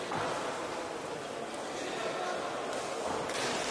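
Steady hall ambience of a boxing bout in a sports hall, with faint distant voices.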